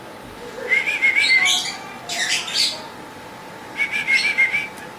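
Javan myna calling: two short runs of quick wavering chirps, about a second each, with a brief harsh rasp between them.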